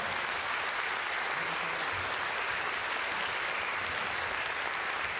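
Audience applauding steadily in a large hall at the end of a lecture.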